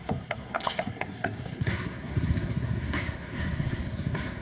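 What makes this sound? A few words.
cleaver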